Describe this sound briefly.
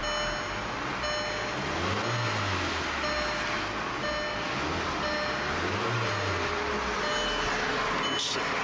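Volkswagen Passat's 1.8-litre turbocharged four-cylinder engine running, revved up and back down several times, heard from inside the cabin.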